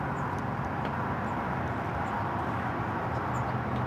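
Steady outdoor background noise: an even rumble and hiss with no clear source, and a few faint short high chirps now and then.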